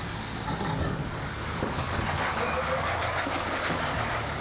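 Jeep engine running at crawling speed on a rock trail. It grows louder and rougher for a couple of seconds from about two seconds in.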